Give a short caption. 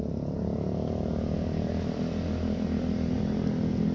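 A motor running with a steady low drone, slowly getting louder.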